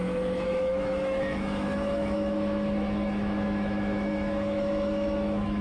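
Time-attack race car's engine heard from on board, running at steady high revs along a straight, its pitch climbing slightly at first, then holding and easing off a little near the end.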